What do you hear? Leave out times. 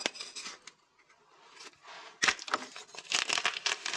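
Hard, dyed gym chalk being crushed and crumbled by hand: dense crunching and cracking as the blocks and pieces break apart.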